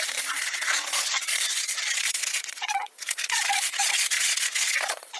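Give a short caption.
Silver 260Q latex modelling balloon rubbing and crinkling against the hands as it is bent and twisted, with brief pauses and a few sharp clicks.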